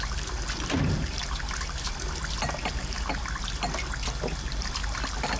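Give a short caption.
Water running from a kitchen tap into the sink.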